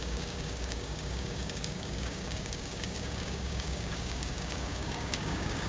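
A hot bungeoppang (fish-shaped pastry) griddle giving a steady hiss with scattered faint crackles as batter is poured onto it.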